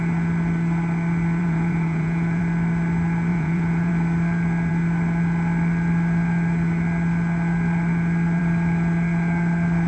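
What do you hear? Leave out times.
A Bixler v1.1 model plane's electric pusher motor and propeller run at a steady pitch in cruising flight, heard through the camera in the plane's nose, with air rushing over the airframe.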